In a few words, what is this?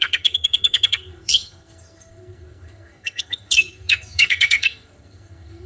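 songbird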